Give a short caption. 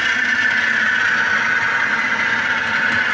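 Bachmann Class 47 OO-gauge model diesel locomotive running on the layout track: a steady whir of motor and wheels that slowly rises and falls.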